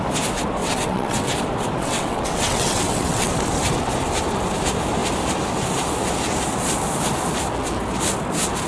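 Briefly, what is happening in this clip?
Ground strobe ("blitz") fireworks crackling, a rapid irregular run of sharp pops and clicks.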